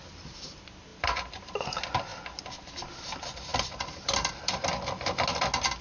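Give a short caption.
Irregular clicks and short rattles of hands handling cables and plastic connectors against the metal rear chassis of an opened LCD monitor.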